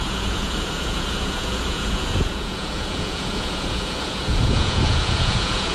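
Steady hiss and rumble from GWR small Prairie 2-6-2T steam tank locomotive No.5542 on the move, growing louder for a second or so about four and a half seconds in.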